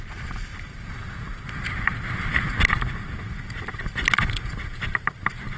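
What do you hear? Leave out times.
Skis swishing through deep powder snow in repeated swells, with many sharp clicks and knocks scattered throughout over a low rumble.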